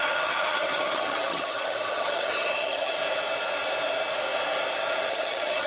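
Craft heat tool blowing steadily, a hiss of air over a motor whine, drying wet watercolour paint on card.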